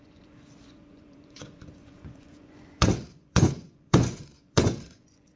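Four hammer blows on the steel rivet-applicator tooling, about half a second apart, each a sharp metallic strike with a short bright ring. Faint handling clicks before them.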